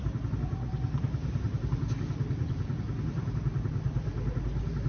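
A small engine running steadily, a low fluttering rumble.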